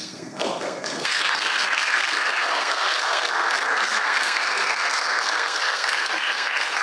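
Audience applause: a few scattered claps at first, swelling to full steady clapping about a second in.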